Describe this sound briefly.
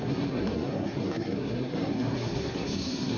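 Vaishali Superfast Express running along the track, heard from on board: a steady rumble of wheels on rails with clickety-clack over the rail joints.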